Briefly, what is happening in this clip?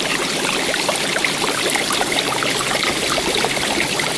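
Steady sound of water running in a tropical saltwater aquarium: an even hiss with fine crackling.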